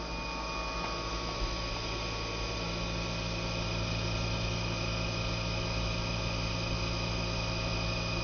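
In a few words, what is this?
CNC mill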